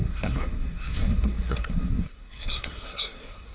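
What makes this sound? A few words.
bird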